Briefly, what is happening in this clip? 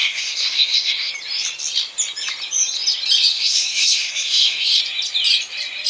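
Long-tailed shrikes calling in courtship.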